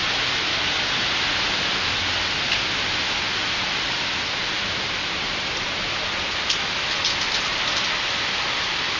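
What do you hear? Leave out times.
Heavy rain falling steadily, a dense even hiss.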